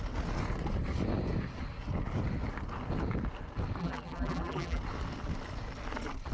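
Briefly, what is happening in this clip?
Mountain bike rattling and clattering over a rocky, loose-gravel descent, with frequent short knocks from the wheels striking stones. Wind buffets the camera microphone, giving a constant low rumble under the rattling.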